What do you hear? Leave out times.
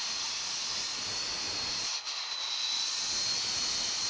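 FEIN GRIT GHB 15-50 handheld belt grinder running, its abrasive belt grinding a weld seam down on steel plate: a steady loud grinding noise over a high motor whine.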